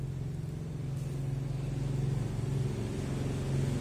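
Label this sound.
engine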